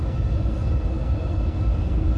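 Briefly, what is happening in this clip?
Cab noise of a Bombardier TRAXX E186 electric locomotive running at high speed: a loud, steady rumble with a few faint, steady whining tones above it.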